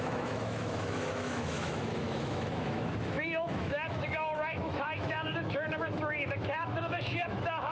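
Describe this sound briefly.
A field of dirt-track Modified race cars running hard, with many engines overlapping and their notes wavering up and down as the cars pass.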